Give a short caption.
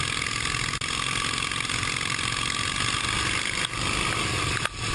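Engine of a 1918 Indian racing motorcycle running hard at speed, heard from on board with wind noise.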